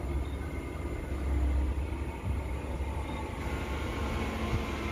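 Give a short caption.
Queensland Rail three-car electric train pulling in alongside a station platform: a steady low rumble of wheels and motors.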